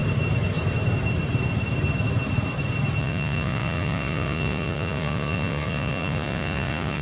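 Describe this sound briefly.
Cicadas droning steadily at a high pitch in two even tones, over a low rumble.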